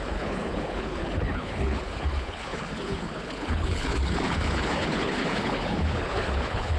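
Sea waves washing against the rocks of a jetty, with wind buffeting the microphone in low rumbles; the wash swells louder about four seconds in.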